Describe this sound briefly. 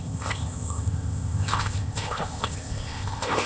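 Hands sloshing and splashing through shallow muddy water while groping for fish, in irregular bursts.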